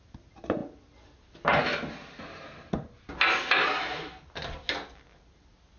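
Wood lathe tool rest being repositioned by hand: the metal banjo scrapes as it slides along the lathe bed, with a few sharp clunks as it is set and its locking lever is worked. The lathe itself is not running.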